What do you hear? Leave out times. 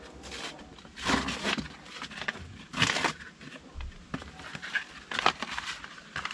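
Handling noises: short rustling and scraping sounds, a few louder than the rest, with scattered light clicks and knocks as utensils and food on a plate are worked by hand.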